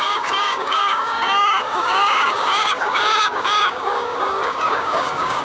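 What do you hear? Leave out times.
A large flock of brown laying hens clucking and calling together, a dense, continuous chorus of overlapping calls.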